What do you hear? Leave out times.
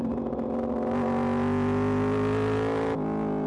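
Yamaha YZF-R1 60th Anniversary Edition's crossplane inline-four through an Arrow Pro race exhaust, heard from the rider's seat.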